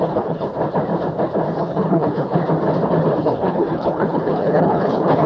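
Great Western pannier tank steam locomotive running in with its train, its exhaust and running gear growing steadily louder as it approaches.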